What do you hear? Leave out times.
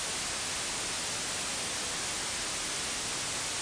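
Loud, steady static hiss, even and unchanging, with no engine or working noise in it.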